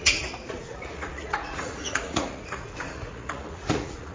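Table tennis ball clicking off bats and the table during a doubles rally: sharp, irregular knocks, some with a short ringing ping. The loudest come about two and a half and four seconds in.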